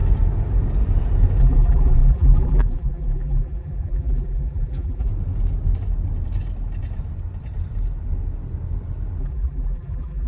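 Car driving on a road, heard from inside the cabin: a steady low rumble of engine and tyres that turns quieter about two and a half seconds in, with a single sharp knock near the end.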